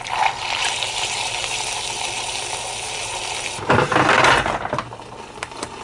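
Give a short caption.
Coffee-making sounds.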